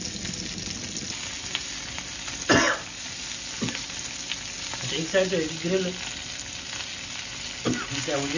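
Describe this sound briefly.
Chicken pieces frying on a cast-iron griddle pan over a gas flame: a steady sizzling hiss, with a few sharp clicks.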